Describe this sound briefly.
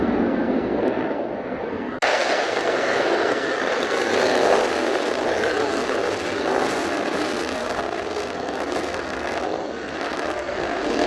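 Mitsubishi F-2 fighter's single F110 turbofan running at full afterburner on the takeoff roll and climb-out: a loud, steady jet roar.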